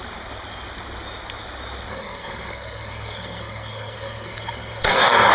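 A single pistol shot about five seconds in: one sharp crack with a tail that dies away over about a second.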